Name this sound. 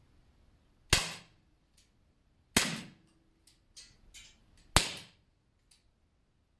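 air pistol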